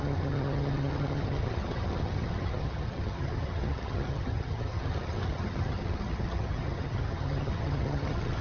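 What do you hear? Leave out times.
Steady low engine rumble from a vehicle.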